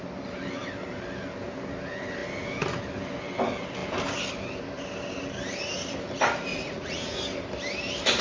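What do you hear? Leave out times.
Small electric RC crawler (Axial SCX24 Deadbolt) creeping over rocks: a steady motor and gear whine, rising briefly in pitch a few times as the throttle comes on, with scattered clicks and knocks of tyres and chassis on stone.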